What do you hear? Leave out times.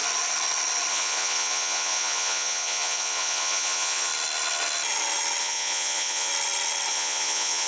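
A homemade electric sander grinds the epoxy-coated fibreglass hull, its motor whine wavering with the pressure.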